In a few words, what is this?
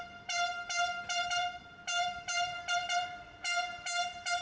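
car horn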